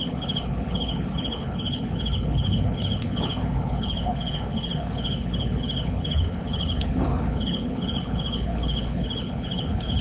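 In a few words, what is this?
cricket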